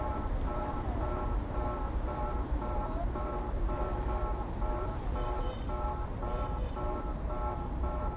beijing, centre, traffic light sounds
beijing cityscape - traffic lights in the evening
soundmap international
project: social ambiences/ listen to the people - in & outdoor nearfield recordings
China, City centre, April 2008